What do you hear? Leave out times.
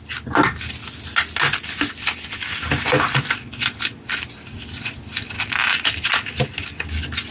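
Bubble wrap being pulled off and unwrapped from a long gift box by hand.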